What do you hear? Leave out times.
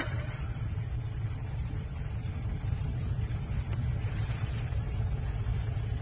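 Steady low rumble of a car, heard from inside its cabin.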